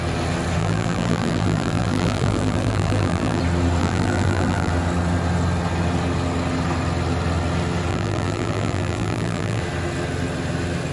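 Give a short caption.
John Deere 2025R compact tractor's three-cylinder diesel running steadily while it drives a rear-mounted Frontier GM1072 finish mower through grass.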